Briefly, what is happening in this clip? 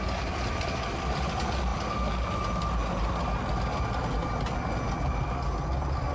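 Electric motor of the 2022 LEGO City passenger train whining steadily as the train runs on its plastic track, over a continuous low rumble.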